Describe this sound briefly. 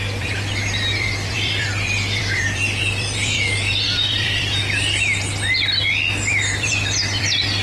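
A chorus of several songbirds singing at once: a dense, unbroken stream of chirps, trills and warbles, with a steady low hum underneath.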